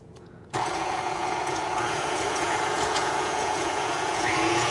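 A KitchenAid stand mixer switches on about half a second in after a short knock, and its motor runs steadily while the wire whisk beats egg whites in a glass bowl to a foam. The pitch steps up slightly near the end.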